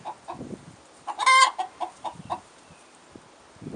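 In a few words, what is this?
chicken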